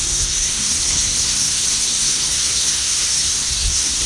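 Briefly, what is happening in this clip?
Steady rush of Staubbach Falls' water and heavy spray falling on an umbrella held behind the fall.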